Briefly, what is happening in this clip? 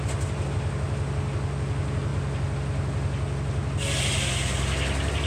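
Minneapolis-Moline six-cylinder 605 cubic inch engine running steadily, driving a Frick sawmill's large circular blade as it rips boards from a hickory log.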